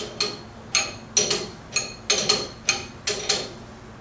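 Small metal parts clinking together: a dozen or so light, irregular clicks with a short metallic ring, as stainless gland nuts and high-pressure tubing fittings on a waterjet pump cylinder are handled and hand-tightened.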